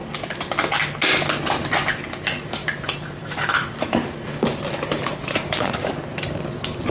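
Hands handling a smartphone's cardboard box and its plastic-wrapped accessories and packing tray: scattered taps, clicks and rustling, the loudest a sharp knock about a second in.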